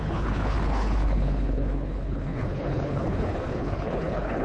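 Wind rumbling on the microphone of a camera riding on a moving bicycle, over road traffic noise, swelling a little louder about a second in.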